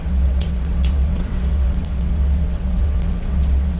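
Typing on a computer keyboard: sparse, irregular soft keystrokes while code is entered, over a steady low hum.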